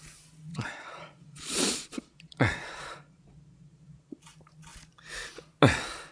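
A man sobbing: four sharp, gasping sobs that fall in pitch, with sniffing, shaky breaths between them; the last sob is the loudest.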